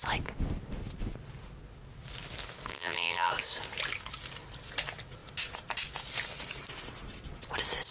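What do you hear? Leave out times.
Soft whispering close to the microphone, in short scattered phrases.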